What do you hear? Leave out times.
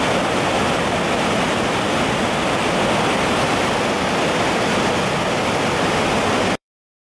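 Dettifoss waterfall: a loud, steady rush of a large volume of falling water.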